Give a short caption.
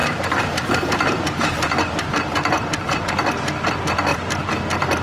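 Antique Sandwich stationary gas engine with twin flywheels running, a rapid, even mechanical clatter.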